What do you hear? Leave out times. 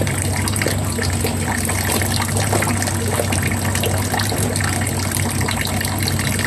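Steady outdoor background noise: an even rushing hiss like running or trickling water, over a low steady hum.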